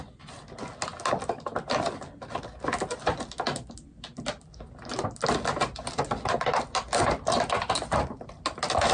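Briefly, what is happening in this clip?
A bobblehead's box and packaging being opened and unwrapped by hand: a run of irregular crinkles, scrapes and clicks.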